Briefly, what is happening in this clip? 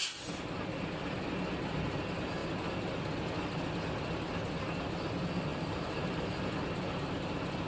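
Heavy diesel engines of earthmoving machinery running steadily under load.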